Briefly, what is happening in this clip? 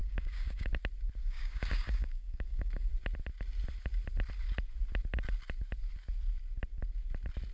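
Skiing downhill: wind buffets the camera's microphone in a heavy, constant low rumble, with frequent short scrapes and clicks from the skis on the snow.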